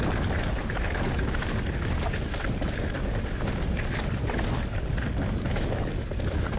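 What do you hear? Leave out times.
A mountain bike riding downhill over rock slabs and dirt singletrack: wind buffeting the camera microphone, with the tyres and bike rattling over the rock.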